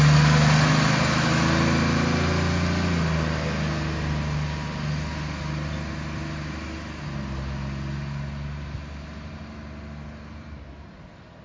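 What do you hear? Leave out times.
Cummins 8.3L diesel engine of a front-loader garbage truck: running quietly.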